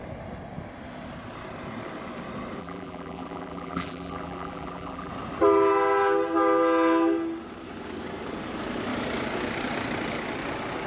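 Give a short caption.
Peterbilt 389 dump truck's Cummins diesel running as the truck drives across a gravel yard, growing louder as it comes near.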